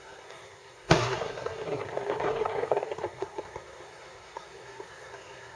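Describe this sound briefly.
Fireworks heard from a distance.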